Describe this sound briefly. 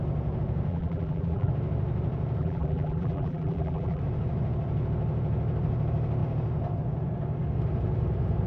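Kenworth W900L semi truck's diesel engine running steadily while driving.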